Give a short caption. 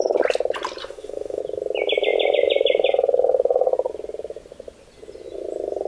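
A breeding chorus of common frogs.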